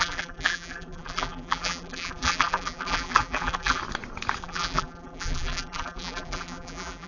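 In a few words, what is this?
booster pack wrapper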